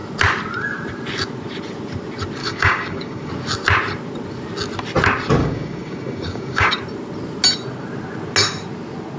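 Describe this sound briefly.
Kitchen knife slicing a carrot on a wooden cutting board.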